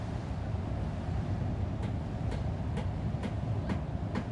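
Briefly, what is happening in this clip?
Steady rush of ocean surf breaking on a sandy beach, with wind on the microphone.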